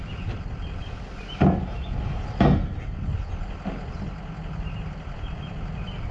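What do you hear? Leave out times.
Truck on the move, its engine and road noise rumbling steadily.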